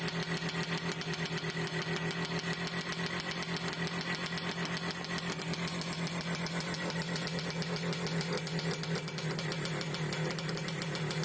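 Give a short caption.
Minsk motorcycle's single-cylinder two-stroke engine running at a steady idle, with a fast, even pulsing beat.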